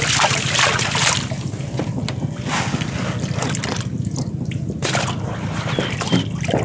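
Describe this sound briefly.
Pond water splashing and trickling as hand scoop nets are dipped and lifted, water draining through the mesh.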